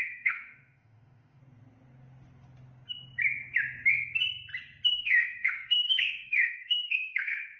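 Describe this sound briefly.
Yellow-vented bulbul (trucukan) singing.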